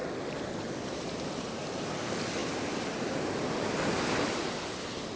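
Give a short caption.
Ocean surf breaking and washing up the sand at the water's edge.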